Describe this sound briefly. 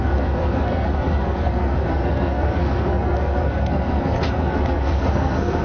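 GE C44AC diesel-electric locomotives running steadily with a coal train during unloading: a deep, constant engine drone with a steady whine over it and scattered light clicks from the train.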